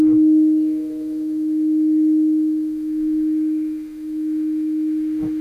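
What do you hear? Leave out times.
Alchemy crystal singing bowls ringing in two steady, sustained tones while a wooden mallet is rubbed around a bowl's rim.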